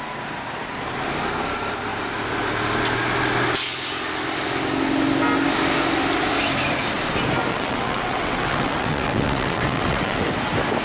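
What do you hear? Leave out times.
City transit bus moving off and driving away through street traffic, its engine running under steady traffic noise that grows louder.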